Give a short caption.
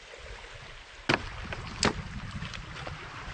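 Small waves washing onto a pebble shore, with wind rumbling on the microphone.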